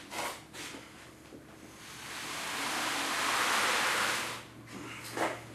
Dragging a body across a concrete floor
Somebody grunts as they drag a dead body across a concrete floor.
Hear all of my packs here.
field-recording, murderer, killer, scrape, dead-body, staged, foley-sound, floor, cadaver, assassin, ground, scraping, body, drag, dragging, crime-scene, grunt, heavy, corpse, coverup, hitman, crimescene, basement, foley, true-crime